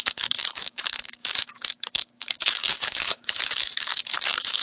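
Foil trading-card pack wrapper crinkling and tearing as it is pulled open by hand, a quick, irregular run of crackles.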